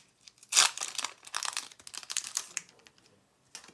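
Foil wrapper of a Pokémon TCG booster pack crinkling and tearing as it is opened, in loud crackling bursts close to the microphone. The loudest burst comes about a second in, and the sound dies down after about three seconds.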